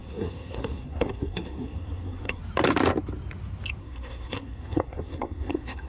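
Light clicks and rattles of hands handling parts in a scooter's plastic under-seat compartment, with one brief louder scrape about two and a half seconds in, over a steady low rumble.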